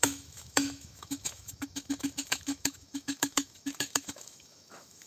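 Green bamboo tube being chopped: sharp hollow knocks, each with a short ringing tone, two spaced strikes and then a fast run of about four or five a second that stops about four seconds in.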